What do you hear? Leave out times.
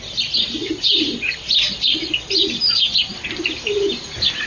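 Many small birds chirping in quick short notes.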